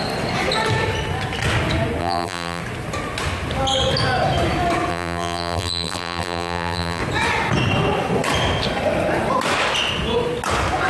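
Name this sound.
badminton racket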